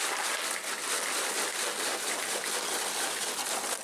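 Popped microwave popcorn being poured from its bag into a plastic bowl: a dense, steady patter of popcorn spilling and landing, with the bag rustling.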